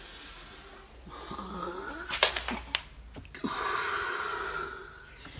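Dogo Argentino puppy breathing noisily in long huffs while a hand rubs and handles it, with a few sharp clicks between the huffs a little before halfway.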